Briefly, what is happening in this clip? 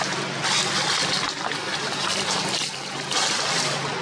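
Dry fallen leaves rustling and crackling.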